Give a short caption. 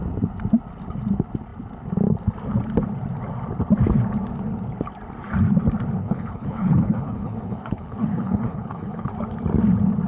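Water moving around a camera held underwater.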